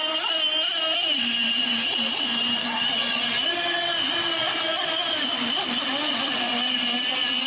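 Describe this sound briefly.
Radio-controlled speedboat's motor whining, its pitch rising and falling repeatedly as the throttle changes while the boat races around the pond. A steady splash of water from the fountains runs underneath.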